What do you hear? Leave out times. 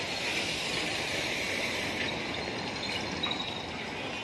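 Busy city street at night.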